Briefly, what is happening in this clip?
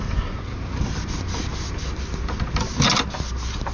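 Small handling noises of door seal being fitted along the lip of a boat's pop-top roof: scattered clicks and rubbing.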